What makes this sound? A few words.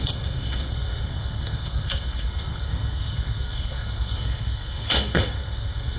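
longbow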